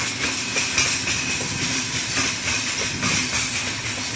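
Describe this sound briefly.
A loaded freight train's new gondola wagons roll past with the brakes applied. The wheels clatter over the rail joints under a steady, high-pitched noise of braking.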